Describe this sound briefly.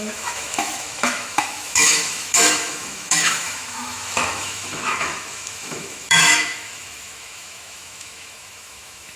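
Metal ladle scraping and clanking against a light metal wok as garlic and chilli are stir-fried in hot oil, with a steady sizzle underneath.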